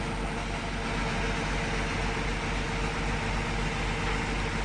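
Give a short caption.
Kubota DC105X combine harvester's diesel engine running steadily under load while its unloading auger pours rice grain into a truck bed.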